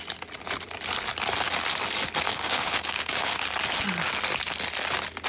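Clear plastic sleeve holding packets of diamond-painting drills crinkling and rustling irregularly as it is handled.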